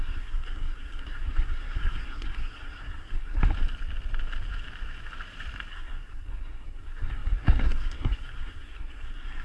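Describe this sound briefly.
Wind buffeting the microphone over the rumble of a mountain bike rolling down a rough dirt singletrack trail, with several sharp knocks as the bike jolts over rocks.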